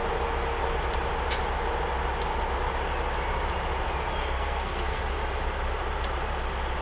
Quarentine Night birds - Olivais Centro Cívico, 1800-077 Lisboa, Portugal - Quarentine Night birds
During quarentine (March 2020), the night birds are more audible (active), because of the lack of human produced sound. Recorded from my window with a SD mixpre6 and a pair of Primo 172 Clippy's in AB stereo configuration (3 meters apart).
Grande Lisboa, Área Metropolitana de Lisboa, Portugal, 31 March, ~02:00